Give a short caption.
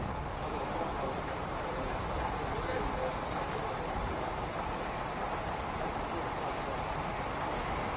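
Vintage coach engines running as the coaches pull slowly past, over a steady background of street and crowd noise.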